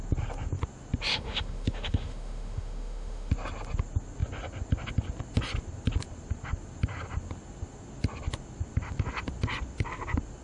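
Irregular sharp clicks and taps, a few each second, with short soft scratchy noises between them, from the input device used to handwrite digits on screen.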